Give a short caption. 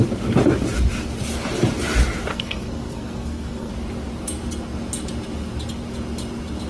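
Scattered light metallic clicks, taps and scrapes of a bent wire hook fishing for a fish tape inside a steel roll-cage tube.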